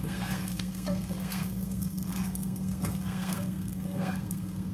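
Buttered grilled cheese sandwich sizzling in a nonstick frying pan, with a slotted spatula scraping and pressing against it in short repeated strokes. A steady low hum runs underneath.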